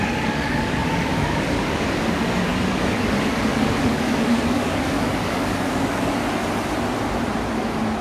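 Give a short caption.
Azur MPM-10 rubber-tired metro train pulling out of the station.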